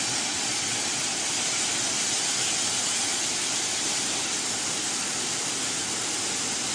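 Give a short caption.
Steady rush of a waterfall and its churning stream.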